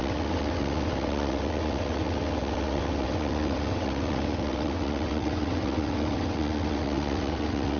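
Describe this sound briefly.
Cessna 172's piston engine and propeller droning steadily at an even pitch and level, heard from inside the cockpit.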